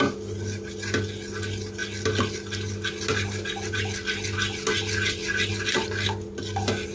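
Small whisk stirring melted chocolate and hot cream in a stainless steel pot, its wires faintly scraping and ticking against the pot in a quick, uneven rhythm as the chocolate is worked into the cream.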